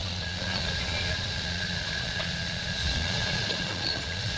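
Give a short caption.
Jeep Wrangler YJ rock crawler's engine running and revving up and down as the stuck Jeep works against a rock ledge, with a steady high tone running over it.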